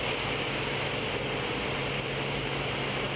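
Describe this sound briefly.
Folland Gnat's Bristol Siddeley Orpheus turbojet and the rush of air over the canopy, heard from inside the cockpit in flight.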